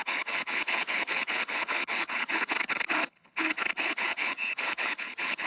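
Spirit box radio sweeping through stations, played through a small Altec Lansing portable speaker: choppy static cut about eight times a second, with one brief dropout about halfway through.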